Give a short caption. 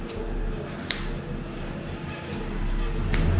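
Curved grooming scissors snipping the fringe along the edge of a cocker spaniel's ear.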